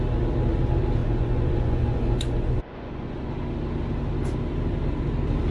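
Steady machinery hum with several held tones. It drops suddenly about two and a half seconds in, then slowly comes back up, with a couple of faint clicks.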